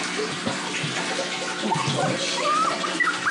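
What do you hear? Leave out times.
Bichon Frise puppies whimpering.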